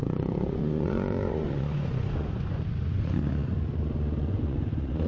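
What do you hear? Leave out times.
Dirt bike engine running under way on a paved road, heard from the rider's own bike, its pitch rising and falling with the throttle several times.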